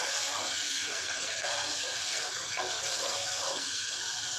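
Onion-garlic-chilli masala paste sizzling steadily in hot oil in an aluminium pot on full flame, while a steel spoon stirs and scrapes it round the pot. This is the bhuna stage, frying the masala until the oil separates.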